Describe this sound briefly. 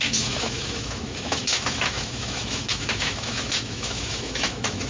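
Clear plastic wrapping of a replacement laptop LCD panel crinkling and rustling under the hands, in irregular sharp crackles.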